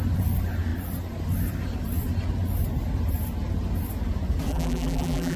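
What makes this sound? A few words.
ambient rumble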